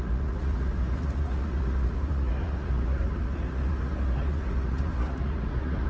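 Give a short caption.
Electric target retriever on an indoor range running a paper target back along its overhead track after its control button is pressed, heard as a steady low rumble with no shots.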